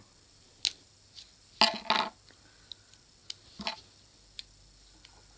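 Scattered light clicks and knocks of small objects being handled, with a louder cluster about two seconds in and another near four seconds.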